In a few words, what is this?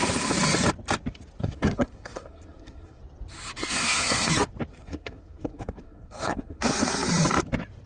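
power drill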